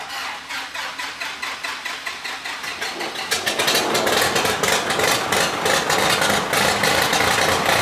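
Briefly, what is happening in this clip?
Cessna Cardinal RG's four-cylinder Lycoming aircraft engine being started for its ground run after an oil change. The starter cranks with rapid regular pulses.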